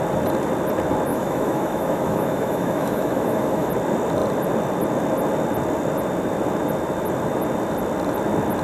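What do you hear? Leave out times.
Steady road and engine noise of a car driving along a highway.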